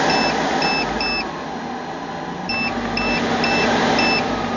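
Electric APU's in-cab air-conditioning unit beeping as its settings are changed, about eight short high beeps in two runs with a pause between. Under them its blower fan runs steadily, dropping lower for about a second in the pause before picking back up.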